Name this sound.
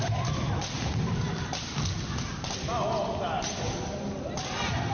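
jump rope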